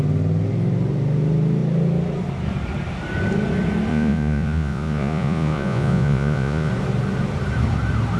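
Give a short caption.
A heavy diesel engine running steadily.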